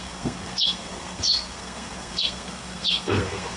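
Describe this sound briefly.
Eurasian tree sparrow chirping.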